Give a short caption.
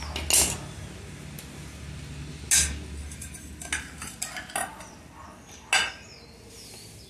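A metal knife and slotted spoon clinking against a glass plate: four sharp clinks with a few lighter taps between them.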